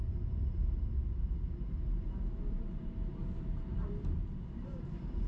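Steady low rumble inside a moving TTC Flexity Outlook streetcar as it runs along its track. A faint steady whine in the first half fades out about halfway through.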